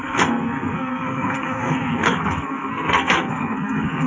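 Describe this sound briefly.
Diesel engines of a JCB 3DX backhoe loader and a farm tractor running.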